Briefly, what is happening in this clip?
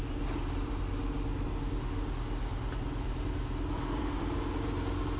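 Cummins X15 diesel engine of a Kenworth T800 dump truck running steadily under way, heard from inside the cab with road noise.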